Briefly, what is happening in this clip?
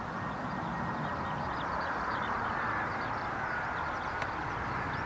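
Boeing 737 twin jet engines at approach power as the airliner comes in to land.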